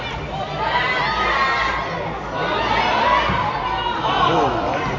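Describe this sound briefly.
Several voices talking and calling out around a football pitch during play, over a steady low rumble.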